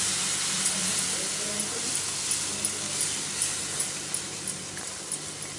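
Onion-tomato masala sizzling in a hot nonstick kadai on high flame, just after half a cup of water has gone in; the hiss slowly dies down. A wooden spatula stirs and taps against the pan about twice a second.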